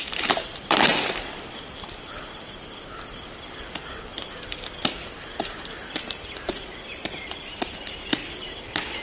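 A sharp thump about half a second in, followed by faint, scattered clicks and taps.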